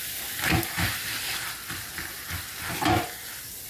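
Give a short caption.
Tomato-paste and oil sauce sizzling on a hot electric grill tray, with a few short sharp knocks as sheets of yufka flatbread are laid into it and lifted out.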